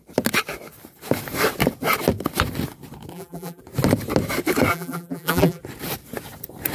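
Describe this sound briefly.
Handling noise from a phone being fixed into a dashboard mount: irregular bursts of rustling and scraping with sharp clicks.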